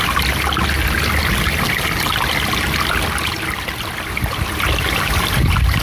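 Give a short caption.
Shallow creek water trickling and running over rocks, a steady rush.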